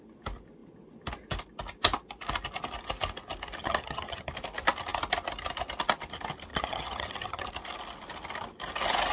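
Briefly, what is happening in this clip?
Fingers tapping on computer keyboard keys.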